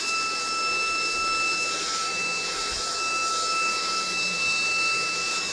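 Maircle cordless stick vacuum running steadily as its brush head is pushed over a low-pile carpet: a steady high whine from the motor over a rush of air.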